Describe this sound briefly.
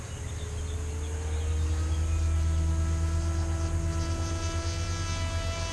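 A 3D-printed radio-controlled model plane's motor and propeller whining overhead as it flies past.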